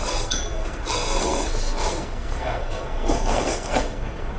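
Thick stir-fried rice noodles being slurped up, in about three long, noisy slurps with short pauses between.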